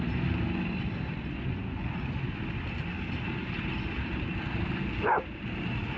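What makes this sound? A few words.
dog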